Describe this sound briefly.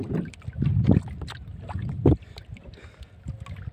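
Irregular knocks and thumps with gusts of wind on the microphone, aboard a small outrigger fishing boat at sea as a handline is pulled in by hand.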